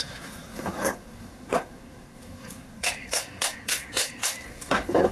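Light tapping on the top of a Briggs & Stratton Large Flo Jet carburetor to break it free of the gasket seal: a couple of single knocks, then a quick run of about six sharp taps with a faint metallic ring.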